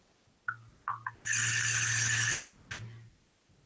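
A drag on a vape: a few small clicks, then an airy hiss lasting about a second as air is drawn through the tank's airflow while the coil fires.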